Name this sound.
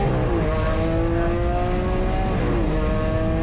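car engine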